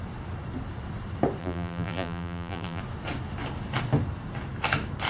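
Several light knocks and clicks as a plastic soda bottle is capped and set down on a table beside a small glass, over a low steady hum.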